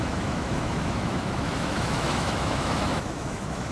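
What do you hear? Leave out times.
Heavy surf from typhoon swell.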